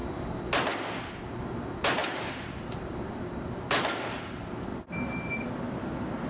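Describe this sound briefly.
Pistol shots on an indoor firing range, each ringing off the walls.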